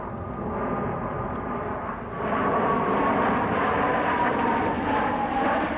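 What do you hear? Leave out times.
A formation of F/A-18 Hornet jets passing overhead.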